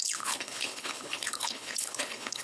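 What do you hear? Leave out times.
Crunchy chewing of an almond bonbon stick, a twisted pastry coated in chocolate and chopped almonds.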